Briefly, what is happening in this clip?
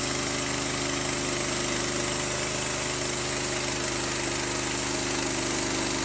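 Wood-Mizer LX55 portable band sawmill running, its engine giving a steady hum.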